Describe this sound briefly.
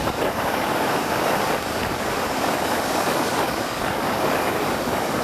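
Steady rush of wind buffeting the microphone, mixed with the road and engine noise of a vehicle driving along a street.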